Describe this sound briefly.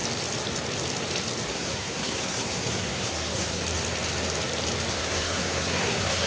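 Rainwater gushing from a drain pipe outlet and splashing onto the ground, with steady rain falling all around.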